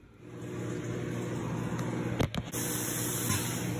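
A steady low mechanical hum that starts about half a second in, with two sharp knocks about two and a half and three and a half seconds in.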